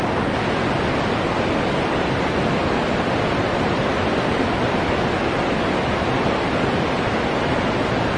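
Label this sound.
creek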